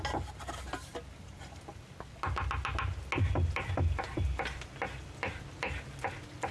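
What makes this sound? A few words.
rain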